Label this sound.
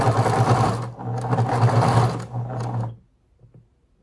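sewing machine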